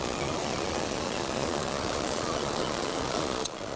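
Surf washing over shoreline rocks: a steady rush of moving seawater that dips briefly near the end.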